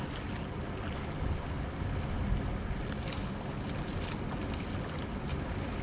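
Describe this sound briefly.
Steady low harbour ambience: an even rumble of wind, water and boat noise with no distinct events.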